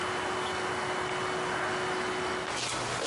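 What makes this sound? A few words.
room tone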